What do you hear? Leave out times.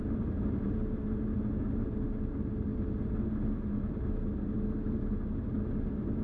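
New Holland TX66 combine harvester running steadily while harvesting wheat, heard from inside the cab: a constant low drone with a steady hum over it.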